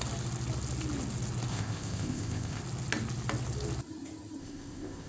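Squash and bitter melon sizzling in a pan while a wooden spatula stirs them, with a few sharp clicks of the spatula against the pan. About four seconds in, the low hum underneath cuts out and the sound gets quieter.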